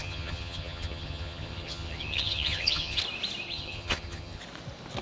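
Outdoor riverside ambience with a songbird singing a quick run of repeated chirps about two seconds in, over a low steady hum that stops a little earlier. A few sharp clicks are scattered through it.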